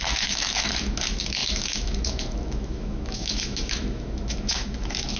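Foil wrapper of a Panini Revolution basketball card pack being torn open by hand, crinkling and ripping in bursts, with a short lull about two seconds in.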